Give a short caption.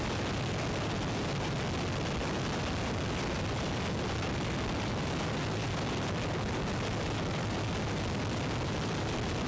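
Motorcycle riding at road speed: steady wind rushing over the bike-mounted camera's microphone, mixed with the loud, steady drone of the motorcycle's engine.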